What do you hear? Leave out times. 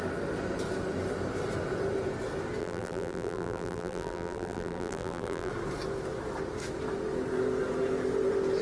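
A motor vehicle engine running steadily.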